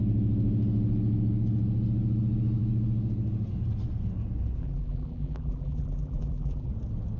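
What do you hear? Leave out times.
A pickup truck's engine running steadily at cruise, heard from on board.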